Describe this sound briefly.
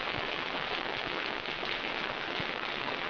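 Steady patter of falling water, with many small drips and a few louder ones scattered through it.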